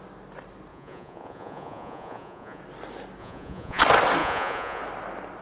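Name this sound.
hockey slapshot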